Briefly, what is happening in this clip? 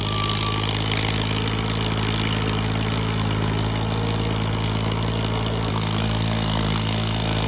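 Massey Ferguson 240 tractor's three-cylinder diesel engine running steadily under load while it pulls an implement through a flooded field.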